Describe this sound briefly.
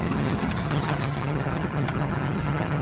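A tank's engine running steadily with a low drone, with small clicks and rattles over it.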